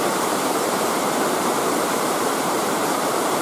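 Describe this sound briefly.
Mountain river rushing over rocks and shallow rapids, a steady, even sound of running water.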